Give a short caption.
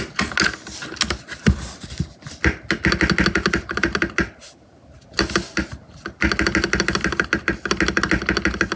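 Mechanical keyboard spacebar with a white-and-grey marbled keycap being pressed again and again.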